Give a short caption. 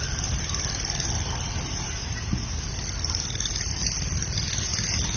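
Insect calling.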